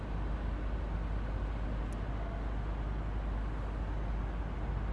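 ChME3 diesel shunting locomotive running with a steady deep rumble from its six-cylinder diesel engine as it approaches hauling a gondola wagon, growing slightly louder just after the start.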